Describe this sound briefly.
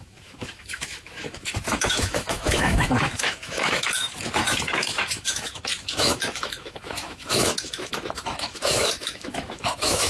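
Close-miked eating sounds: wet chewing and lip-smacking with clicks of chopsticks on plates.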